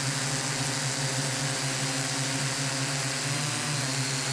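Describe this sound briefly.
Electric motors and propellers of a small radio-controlled aircraft, heard close up through its onboard camera.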